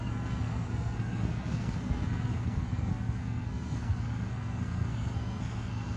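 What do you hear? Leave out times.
Large diesel farm machinery running steadily: a loud, even engine drone with a low hum that holds unchanged.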